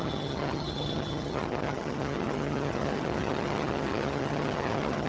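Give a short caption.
Loud, steady wind rush buffeting the microphone of a moving vehicle, mixed with engine and road noise from riding in traffic.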